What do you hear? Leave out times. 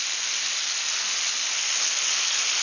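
Bacon weaves sizzling steadily in their rendering fat on a hot Camp Chef flat-top griddle: an even, high hiss.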